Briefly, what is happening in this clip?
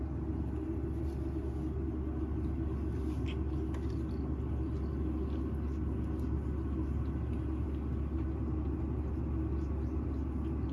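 Steady low rumble of background noise with a few faint short clicks.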